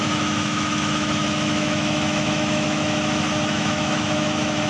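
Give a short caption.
100 kVA diesel generator set engine running steadily at about 1,500 rpm through its cool-down after Stop is pressed.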